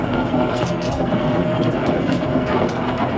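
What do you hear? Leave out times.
Steady drone of a boat's engine running, heard on board.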